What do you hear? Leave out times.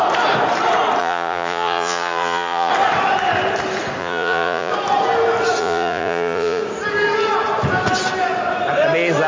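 Indistinct shouting voices from the ringside crowd and corners in a large hall during a boxing bout, with sudden thuds of punches landing.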